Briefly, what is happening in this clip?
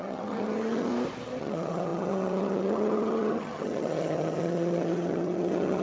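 A Mitsubishi Lancer Evolution's turbocharged four-cylinder engine on a hard drag-strip run.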